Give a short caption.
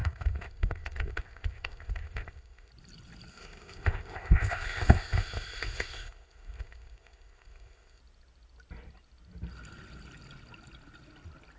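A scuba diver's regulator breathing underwater: several short hissing inhalations alternate with long, bubbling, crackling exhalations, heard through the camera's waterproof housing.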